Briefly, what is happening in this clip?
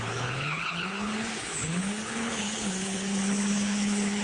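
Turbo-diesel engine of a 1928 Dodge rat rod revving up.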